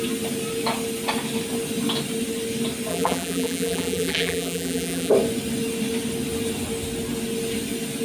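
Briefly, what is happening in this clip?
Light clinks and knocks of kitchen utensils and dishes over a steady low hum.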